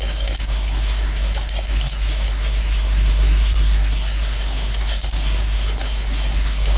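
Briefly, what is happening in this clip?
Typing on a computer keyboard: a run of quick, light key clicks, over a steady low hum.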